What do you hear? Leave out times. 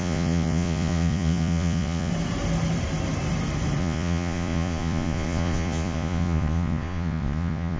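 Heavy truck on the move: diesel engine running under tyre and road noise.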